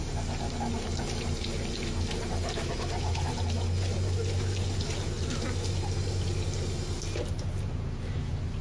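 Water running from a Pawcett Doggie Fountain, a paw-operated dog waterer on a garden hose, as a Saint Bernard drinks from the stream, over a steady low rumble.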